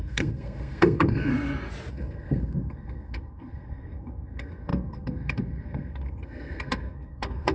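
Scattered metal clinks and knocks, the loudest about half a second in, as a new mechanical fuel pump is pressed against a Pontiac 350 engine block and will not seat until the engine's cam is rolled over. A steady low hum runs underneath.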